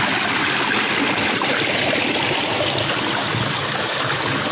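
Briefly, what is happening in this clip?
Small woodland brook trickling and splashing down over tree roots on its way into the river, a steady rushing of water.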